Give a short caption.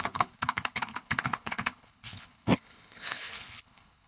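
Typing on a NuPhy Air75 low-profile mechanical keyboard with clicky Gateron blue switches: quick runs of sharp keystroke clicks with short pauses between them.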